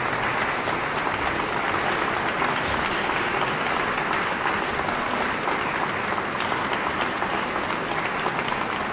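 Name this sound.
applause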